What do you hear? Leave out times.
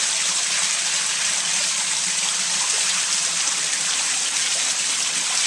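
Sewage water rushing steadily as it backs up through a basement toilet and drains during heavy rain, an even, unbroken flow with a faint low hum underneath.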